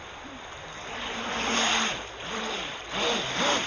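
RC jet boat's motor revving up and down, its pitch rising and falling, with two surges of rushing water from the jet about a second in and again near the end, over a steady rush of river water.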